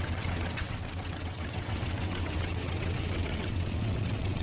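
Antique John Deere two-cylinder tractor engine running at parade pace as it passes close by, with a rhythmic low beat, and other old tractor engines running behind it.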